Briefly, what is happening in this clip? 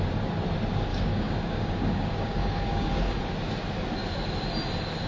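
Running noise of a KiHa 40 diesel railcar, a steady low rumble from wheels and engine as the train slows to a stop at a station.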